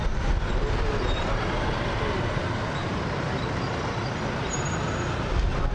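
Jet engines of a Boeing 787-10, Rolls-Royce Trent 1000s, running at taxi power: a steady rumbling noise.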